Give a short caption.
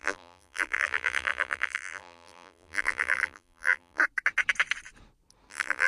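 Dolphin chattering.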